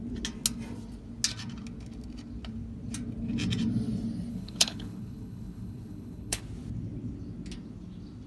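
A scattering of sharp, irregular metallic clicks and taps as small valvetrain parts are handled on a small-block Chevy cylinder head, over a low steady rumble.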